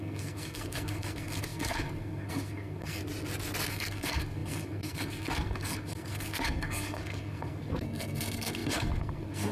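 Kitchen knife cutting through toasted bread on a wooden cutting board, trimming the crusts off a katsu sandwich and halving it: several separate cutting strokes a second or two apart, over a low steady hum.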